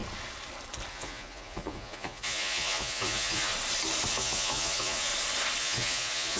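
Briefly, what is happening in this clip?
Thin-sliced chip steak sizzling in a hot wok as it is stirred and broken up with a wooden spurtle, with small scrapes of the wood against the pan.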